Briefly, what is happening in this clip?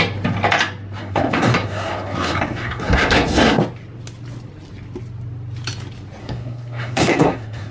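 Screwdriver work and handling of the front USB/audio port module inside a steel PC case.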